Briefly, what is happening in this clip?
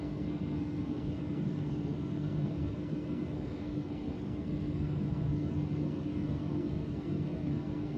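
Steady airliner cabin noise during taxi: the jet engines running at low power, giving an even rumble with a steady low hum, heard from inside the passenger cabin.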